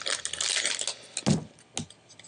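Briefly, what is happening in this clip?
Foil booster-pack wrapper crinkling and tearing as it is pulled open by hand.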